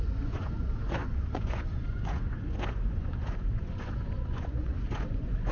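Footsteps crunching on a gravel path at a steady walking pace, about two steps a second.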